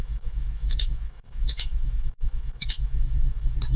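Computer mouse clicking, about four single clicks roughly a second apart, over a low steady electrical hum.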